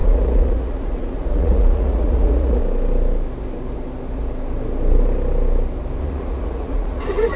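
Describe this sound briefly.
Low rumble inside a stopped car's cabin, its engine idling while other cars pass close in front.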